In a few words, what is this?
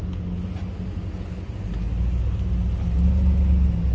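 car engine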